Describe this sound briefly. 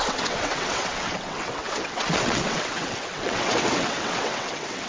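Muddy pool water splashing and churning as a herd of elephants wades and thrashes through it, a continuous rush of splashes.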